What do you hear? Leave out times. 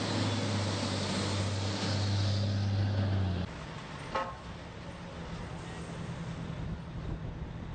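Fire trucks' diesel engines running as they drive past, the engine note rising and falling with the throttle and a high whine climbing over it now and then.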